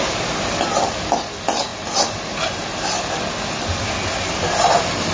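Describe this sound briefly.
Marinated mutton sizzling as it is scraped into hot onion-tomato masala in a pressure cooker and stirred, a steady frying hiss throughout.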